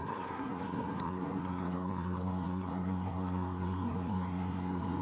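A fishing trawler's engine running steadily, a constant hum with a fixed pitch.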